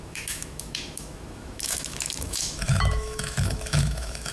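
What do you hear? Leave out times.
A wooden spoon scraping and clicking against a glass bowl as a soy and cooking-wine sauce is mixed.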